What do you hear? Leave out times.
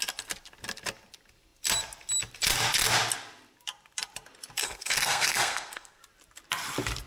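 Handheld power tool running in short bursts.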